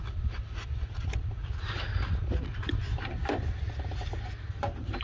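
Hands working wires and plastic inside a motorbike's battery compartment: scattered clicks and rustling, with one sharp knock about three seconds in, over a steady low rumble.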